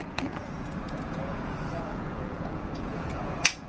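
Steady outdoor street noise with a low traffic hum, and one sharp click near the end.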